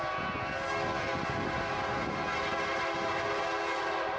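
Diesel freight locomotive's horn sounding one long steady blast, a chord of several tones, that cuts off near the end.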